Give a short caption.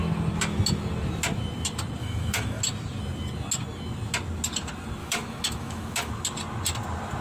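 Irregular sharp metallic clicks and taps of hand tools working on the clutch cylinder fittings under a Mitsubishi Canter, over a low hum of road traffic that swells late on.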